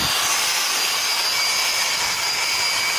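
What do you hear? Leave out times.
Heavy electric drill running steadily with a polishing pad buffing the painted steel of a truck cab: a rushing hiss with a steady high motor whine.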